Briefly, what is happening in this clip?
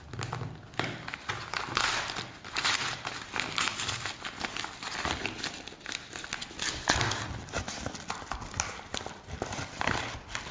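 A white mailing envelope being opened by hand, crinkling and rustling in irregular bursts.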